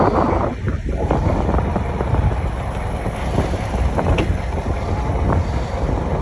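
Wind buffeting the microphone, a rumbling noise that swells and eases unevenly.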